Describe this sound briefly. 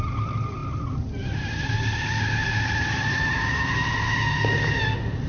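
Car tyres squealing as the car skids round: a short squeal.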